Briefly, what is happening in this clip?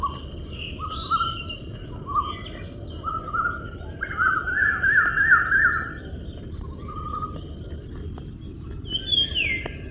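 Small birds chirping and calling over and over, short quick notes that rise and fall in pitch.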